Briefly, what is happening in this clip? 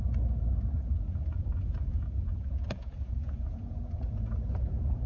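Car driving on the road, heard from inside the moving car: a steady low rumble of engine and tyres.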